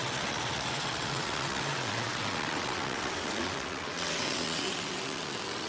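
Road traffic: the steady hiss of a car's engine and tyres, with an engine note climbing in pitch about halfway through as a vehicle accelerates.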